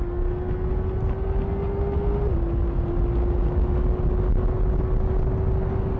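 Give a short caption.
A Honda CB650R's inline-four engine accelerates hard from a near standstill under full throttle, revving up through the gears. There are five upshifts, each a sudden drop in pitch, and they come further apart as speed climbs. A heavy wind rush on the onboard microphone builds with the speed.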